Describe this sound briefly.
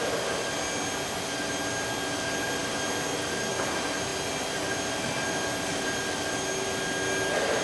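Amada Wasino Meister G3 CNC surface grinder running.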